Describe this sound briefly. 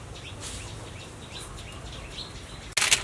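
Hands squishing and turning pieces of snakehead fish through a marinade in a plastic bowl.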